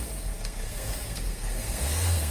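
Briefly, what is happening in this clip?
Car engine revved by foot on the accelerator: a string of quick blips rising and falling in pitch, three of them higher and longer.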